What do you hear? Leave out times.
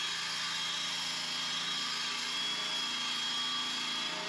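Cordless drill spinning a wire brush wheel against the rusty steel blade of an ATV snow plow, scrubbing off surface rust. Three short test spins come first.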